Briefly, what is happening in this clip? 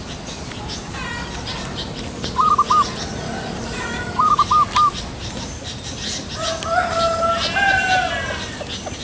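Zebra doves cooing.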